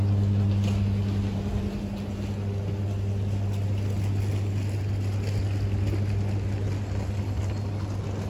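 A steady low mechanical hum, like a motor running, with open-air street ambience around it.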